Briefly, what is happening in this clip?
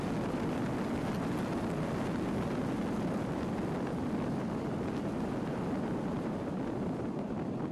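Steady road noise of a vehicle driving on a gravel road: tyres rumbling over loose gravel with a few faint ticks, and no clear engine note.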